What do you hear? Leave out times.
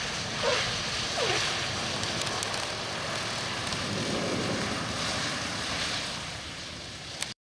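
B-17G Flying Fortress's four Wright R-1820 Cyclone radial engines running at low power as the bomber rolls out after landing.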